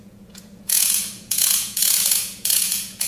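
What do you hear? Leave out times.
Plastic toy fishing reel being cranked by hand.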